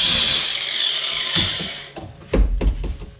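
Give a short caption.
Angle grinder cutting sheet steel on a car's rear wheel arch.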